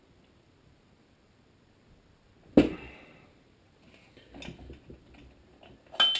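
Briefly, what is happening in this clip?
Hand tools on a small engine's flywheel nut.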